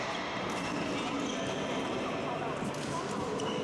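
Echoing sports-hall background of indistinct voices, with a few short knocks, typical of play on nearby badminton courts.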